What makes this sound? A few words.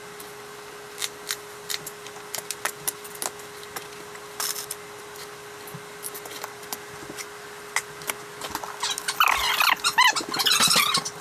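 tiling work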